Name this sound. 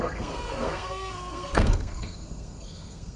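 cricket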